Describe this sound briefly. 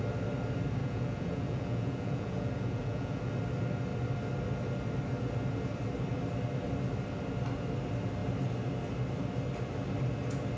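Steady drone of a ship's machinery: a loud low hum with several steady higher tones over it, unchanging throughout.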